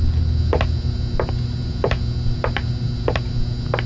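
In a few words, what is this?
footsteps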